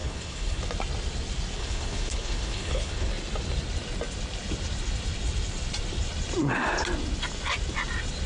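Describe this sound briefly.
Tin can being opened by hand, its metal lid cut and pried back: scattered sharp metallic clicks.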